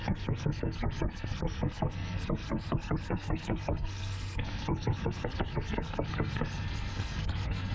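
Small hammer rapped quickly on a tabletop as a sound stimulus, about five knocks a second. The rapping breaks off about three and a half seconds in, starts again for a couple of seconds, then gives a few single knocks near the end, over a steady low hum.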